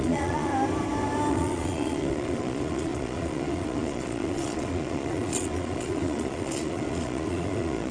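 Cheese being grated on a metal box grater over a baking dish: a few short scraping strokes, heard over a steady low hum.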